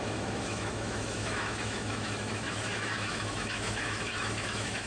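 Ginger-garlic paste sizzling in hot oil in a frying pan while a metal ladle stirs it. The sizzle grows louder about a second in, over a steady low hum.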